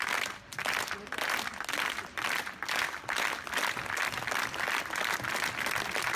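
Crowd clapping together in a steady rhythm, a few claps a second.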